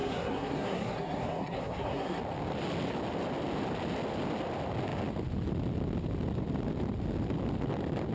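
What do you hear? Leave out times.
Freefall wind rushing over a skydiver's camera microphone: loud, steady rumbling noise with no let-up.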